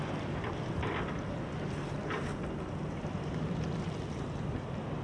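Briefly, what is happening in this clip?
Wind on the microphone and small waves at the shore over a low steady hum.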